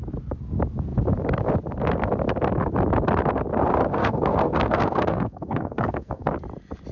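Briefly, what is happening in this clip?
Strong, gusty wind buffeting the microphone.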